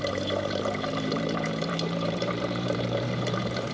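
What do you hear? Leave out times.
Filtered water from a SimPure gravity water filter's outlet tube running into a plastic one-gallon jug, a steady trickling fill that slowly grows quieter as the filter bag runs down toward empty.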